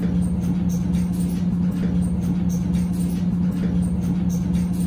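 Steady low hum of the room's background noise, with no other sound.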